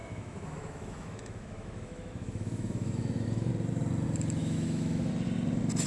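A motor vehicle engine running close by, a steady low rumble that grows louder about two and a half seconds in and then holds. A brief clink comes near the end.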